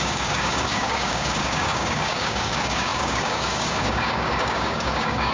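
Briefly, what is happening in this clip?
Steam crane with a clamshell bucket working: its steam engine runs with a steady clatter of knocks from its gearing and cables as it swings and lowers the bucket.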